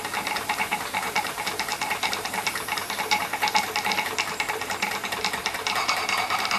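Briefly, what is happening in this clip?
Märklin 16051 compound twin-cylinder horizontal stationary steam engine running on live steam, with a fast, even ticking.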